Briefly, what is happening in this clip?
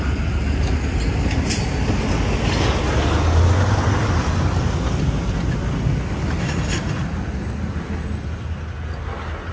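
Freight train rolling on the rails.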